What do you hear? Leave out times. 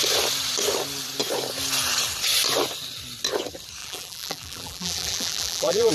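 Onions and spice masala sizzling and frying in an iron kadai, with a metal spatula stirring, scraping and clicking against the pan several times.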